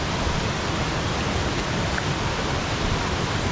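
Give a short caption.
Waterfall falling through a rocky gorge: a steady rush of water.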